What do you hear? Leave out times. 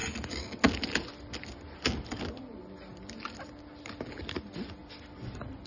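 A cardboard parcel wrapped in plastic film being handled and cut open by hand: irregular knocks and taps on the box with rustling and crinkling of the plastic, over a faint steady hum.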